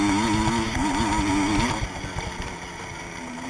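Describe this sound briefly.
Vintage motocross bike engine heard from a camera mounted on the bike, revving up in repeated rising sweeps and falling back again as it is ridden hard around a dirt track, with a few sharp knocks.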